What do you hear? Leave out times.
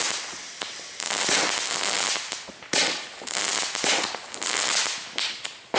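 A "Blue Star" ground fountain firework burning with a steady hiss of spraying sparks.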